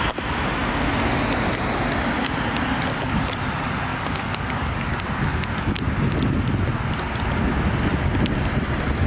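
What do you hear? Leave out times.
Boeing 747's four jet engines running as the airliner lands and rolls out on a wet runway, with heavy wind buffeting on the microphone.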